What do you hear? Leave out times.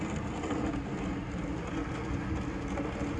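N scale model train running on the layout's track: a faint, steady whir from the small locomotive motor and wheels.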